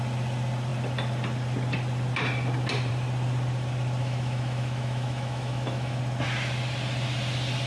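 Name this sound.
hammer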